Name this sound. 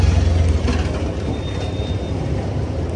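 vehicle engine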